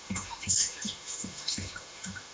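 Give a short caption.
Kakara pitha deep-frying in hot oil in a kadai.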